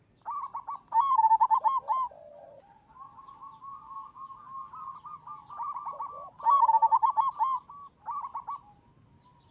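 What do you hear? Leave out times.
Zebra dove (perkutut) singing.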